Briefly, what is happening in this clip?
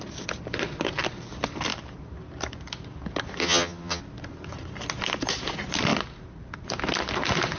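Red plastic mesh bag of in-shell peanuts crinkling and rustling as it is jostled, with the shells rattling against each other in a run of sharp crackles.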